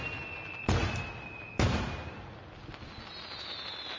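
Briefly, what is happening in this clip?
Aerial fireworks going off: several sharp bangs, long whistles falling slowly in pitch.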